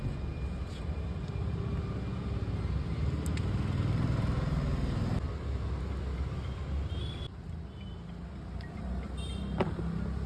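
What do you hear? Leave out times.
Street traffic running steadily: a continuous low rumble of passing vehicles, with a few light clicks over it.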